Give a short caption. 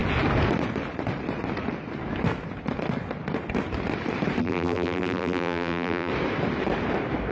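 Aerial fireworks display.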